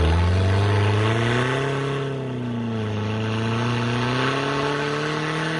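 Off-road truck engine revved hard and held at high revs for about six seconds, wavering slightly, as its big mud-terrain tyres spin in deep snow, then dropping off near the end.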